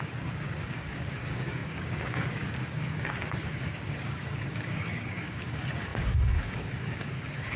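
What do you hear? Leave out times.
An insect calling in the scrub.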